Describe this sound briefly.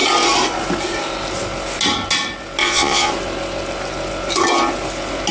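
A metal spoon stirring and scraping cubed potatoes and green peas as they fry in oil in a large metal pot, in irregular strokes over a steady sizzle.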